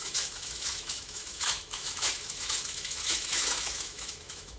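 Plastic wrapper of a trading-card pack crinkling as it is torn open and pulled off by hand: a string of irregular, crackly rustles.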